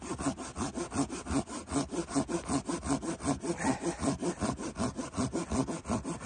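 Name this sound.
hand saw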